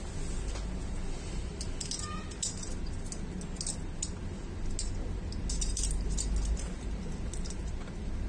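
Small metal parts of an assembled metal puzzle model spider clicking and clinking lightly as it is handled and its jointed legs are moved, with a sharper click about two and a half seconds in, over a low steady rumble.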